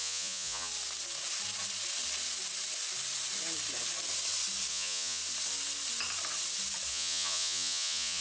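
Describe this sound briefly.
Corn and mixed vegetables sizzling steadily in hot olive oil in a stainless steel frying pan, stirred with a wooden spoon.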